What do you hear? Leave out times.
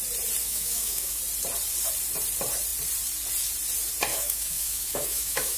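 Sliced onions sizzling steadily in hot oil in a frying pan.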